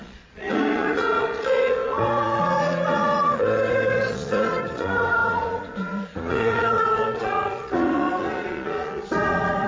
Gießen, Deutschland - andachtslied Lichtkirche
The congregation sings. A potpourri of accidental guests and interested church visitors. Piano is played by a Korean looking church dekan. Recorded with ZoomH4N
Giessen, Germany, 13 June 2014